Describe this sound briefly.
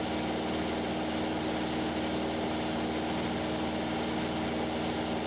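Cessna 150's four-cylinder Continental O-200 engine and propeller in steady cruise, heard from inside the cockpit as a loud, even drone with airflow noise.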